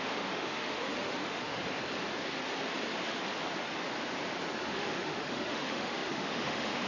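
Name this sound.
ocean waves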